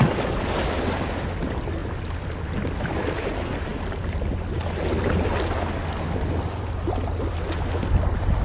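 Sea waves washing and sloshing over a sandstone rock ledge, with wind rumbling on the microphone, and a single light knock just after the start.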